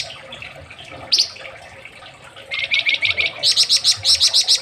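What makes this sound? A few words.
songbird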